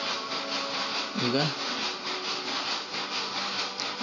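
A steady low hiss and faint hum of background noise, broken about one and a half seconds in by a brief voiced sound from the narrator, a short hum or syllable.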